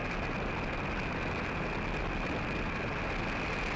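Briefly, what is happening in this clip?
A vehicle driving steadily on a gravel road.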